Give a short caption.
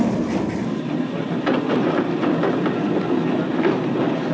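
A rail vehicle running along track: a steady rumble with scattered clicks and knocks from the wheels on the rails.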